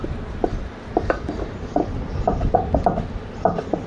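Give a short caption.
Cylindrical stone roller crushing boiled jackfruit seeds on a stone grinding slab (shil-nora).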